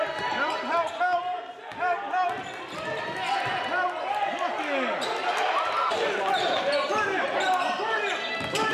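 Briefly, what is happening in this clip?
A basketball being dribbled and sneakers squeaking on a hardwood gym floor, with many short squeaks throughout and the echo of a large hall.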